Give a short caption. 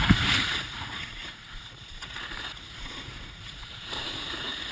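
Snowboard sliding over packed snow: a steady hiss of the base and edges on the snow.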